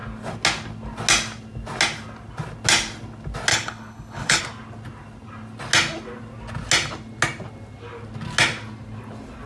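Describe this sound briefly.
Chef's knife chopping mushrooms on a glass cutting board, each stroke a sharp click of the blade striking the glass.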